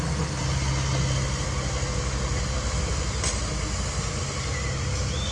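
Diesel engine of a CAT 307E mini excavator running steadily, a low drone. One sharp click about three and a half seconds in.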